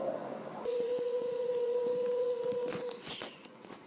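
A single steady tone held for about two seconds, followed by a few short clicks near the end.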